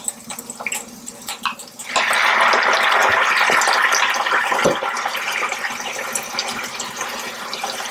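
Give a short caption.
Tomato sauce ladled into a hot Ninja multicooker pot over sautéed onions and cabbage, sizzling.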